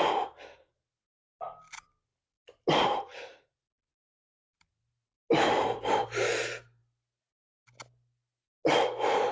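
A man's forceful, breathy exhalations on each pull of heavy bent-over rows with 100 lb dumbbells, four efforts about three seconds apart. The later ones break into two or three puffs as the set gets harder.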